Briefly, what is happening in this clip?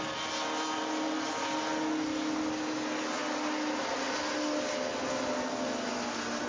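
Racing snowmobile engines running at a steady, even pitch.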